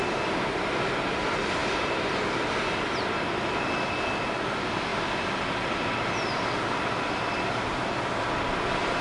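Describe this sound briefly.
Airliner jet engines running steadily: a continuous whine over a broad rumble, with no swell or fade.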